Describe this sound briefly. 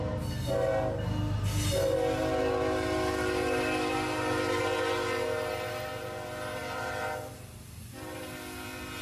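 Horn of a CSX GE ES44AH diesel locomotive blowing as it passes, over the deep rumble of its engine.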